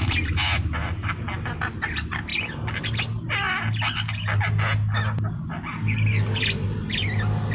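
Caged Javan myna (jalak kebo) calling non-stop in an unbroken run of short, quick notes, several a second, with some longer squawks among them. A steady low hum lies underneath.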